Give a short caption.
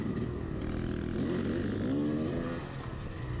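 Yamaha dirt bike engine heard up close from the rider's position, its pitch rising and falling over and over as the throttle opens and closes while riding a trail.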